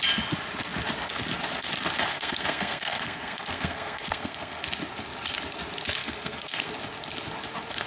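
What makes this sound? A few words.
horse hooves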